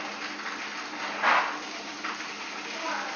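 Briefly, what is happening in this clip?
Tofu slices frying in oil in a nonstick pan, a steady sizzle.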